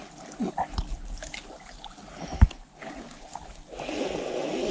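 Hands sifting and rubbing dry sand between the fingers: soft scattered crackles and small clicks, with one sharp thump about two and a half seconds in and a soft rushing noise building near the end.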